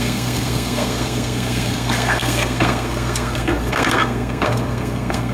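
Water poured from a plastic container into a pot of hot oil and seasoning, hissing at first and dying away within about half a second. After that there is only a faint steady low hum and a few light knocks, the loudest cluster nearly four seconds in.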